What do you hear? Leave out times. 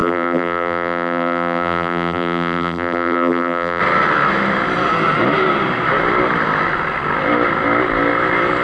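A 2014 Honda CRF 250 motocross bike's single-cylinder four-stroke engine, heard close up from on the bike. It revs hard and eases off over and over.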